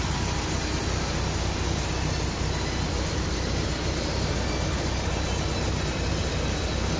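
MGB four-cylinder engine with a Weber DCOE sidedraft carburettor idling steadily but rough and uneven. Cylinders 1 and 4 are hardly firing at idle, so the engine is running mostly on cylinders 2 and 3.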